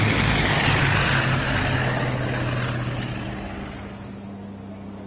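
Lockheed P-3 Orion's four turboprop engines as the patrol aircraft passes low, loud for about four seconds and then fading into a quieter, steady low drone.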